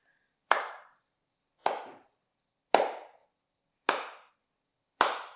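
A man's slow handclap: five single claps about one a second, each ringing briefly in the room.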